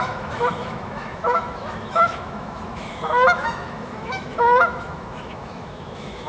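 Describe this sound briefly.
Canada geese honking.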